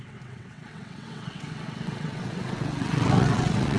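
A motor vehicle's engine approaching, growing steadily louder through the second half and loudest near the end.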